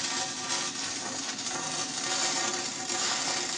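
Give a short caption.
Stick (shielded metal arc) welding: the arc crackles and sizzles steadily as the electrode rod burns against the steel railing.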